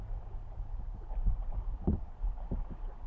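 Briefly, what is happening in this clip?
Raft drifting on a river, with water moving around it and low wind rumble on the microphone. A few short splashes or knocks stand out.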